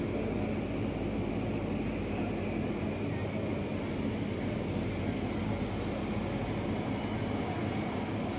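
Steam locomotive of the Nilgiri Mountain Railway standing at the platform, giving a steady, unbroken roar and hiss with a low hum.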